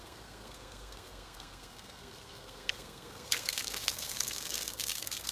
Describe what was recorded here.
Intermittent fountain at Place Hotel de Ville, Rue de l'Alzette. River Alzette flows under this street of the same name, maybe these fountains are a reminiscense on the hdden river. (Sony PCM D50)